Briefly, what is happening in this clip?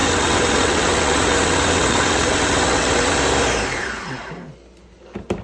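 Ninja countertop blender running steadily on high, blending soaked puppy kibble and water into a thick mush.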